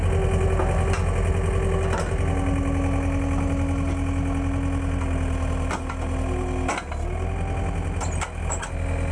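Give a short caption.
John Deere 320 skid steer loader's diesel engine running steadily, its pitch shifting now and then as the loader moves.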